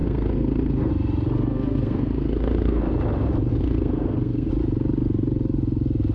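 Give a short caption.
Motorcycle engine running steadily under way on a sandy dirt track, heard from the rider's own bike.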